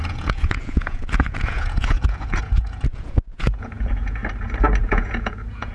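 Handling noise on a car-mounted camera: a rapid, irregular run of knocks and rubbing close to the microphone for about four seconds, then only a few taps over a low steady rumble.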